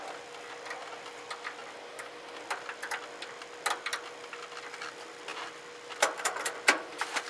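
Scattered small clicks and taps of hand tools and small parts being fitted at the top of a bare steering column while a turn signal switch is installed, coming thicker near the end, over a faint steady hum.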